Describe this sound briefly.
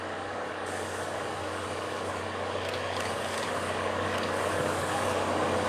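Narrow-gauge diesel locomotive engine running as it pulls away with a freight train.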